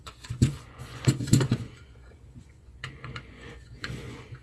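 Irregular clicks and knocks from handling a plastic circuit board holder as a circuit board is set into its spring clamps, a handful of short clicks spread over several seconds.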